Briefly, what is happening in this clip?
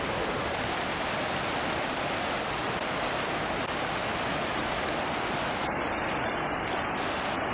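Shallow, fast river rushing over rocks and boulders: a steady, even rush of water.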